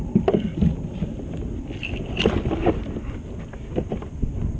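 Wind rumbling on the microphone, with irregular knocks and rattles of fishing gear being handled on the kayak, bunched in the first second, again around the middle and once near the end.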